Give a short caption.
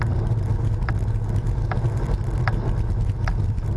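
Steady wind rush and road rumble picked up by an action camera on a moving road bike, with many small ticks and rattles throughout.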